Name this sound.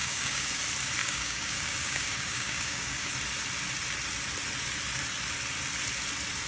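frying steak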